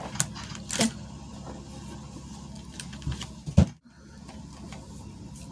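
Handling of an eyeshadow palette and makeup brushes: scattered light clicks and taps over a low hum, with one sharper knock about three and a half seconds in, after which the sound briefly drops out.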